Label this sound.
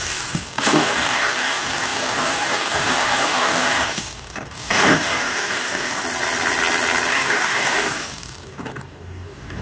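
cordless ratchet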